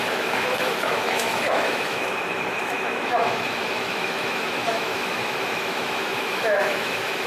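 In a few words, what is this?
man's voice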